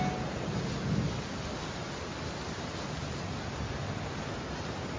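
Steady, even noise like rain, with a low rumble under it. A short pitched tone dies away in the first half second.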